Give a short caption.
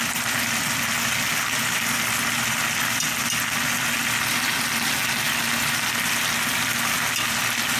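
Layers of fried eggplant, potato and meat sizzling steadily in a pot on a hot electric stove, over a steady low hum.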